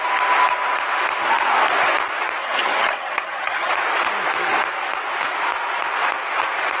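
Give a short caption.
Large audience applauding.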